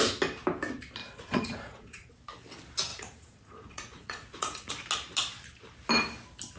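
Spoons clinking and tapping against soup bowls during a meal, a scatter of short knocks, with one louder ringing clink of a spoon striking a bowl about six seconds in.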